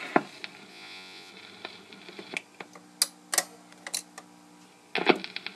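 Light clicks and knocks from the 1954 RCA EY-3 45 rpm record player's tone arm and mechanism as the record ends, over a faint steady hum from the player. The clicks come singly, one under half a second in and several around the middle, with a quick cluster near the end.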